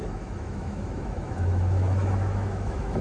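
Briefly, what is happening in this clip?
Chevrolet Corvette Stingray C8 with its 6.2-litre V8 running at low speed while driving with the roof open, a steady low engine hum over road and wind noise.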